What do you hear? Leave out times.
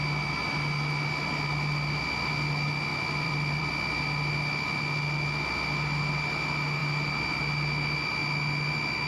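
Cabin noise of a Tupolev Tu-134B-3 in flight: its two rear-mounted Soloviev D-30 turbofans give steady high whining tones over an even rush of noise.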